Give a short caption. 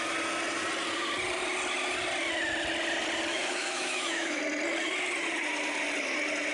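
Radio-controlled model tank driving: its electric drive motors whine, rising and falling in pitch as it changes speed, over a steady rasping clatter from the running gear and tracks.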